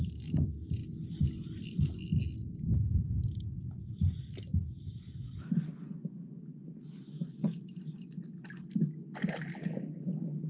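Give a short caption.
Water slapping against a kayak hull, with knocks and light metallic clicking from the spinning rod and reel being handled and cranked.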